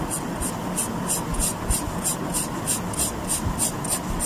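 Blue felt-tip marker scratching quickly back and forth on paper while shading in an area, faint, at about four strokes a second.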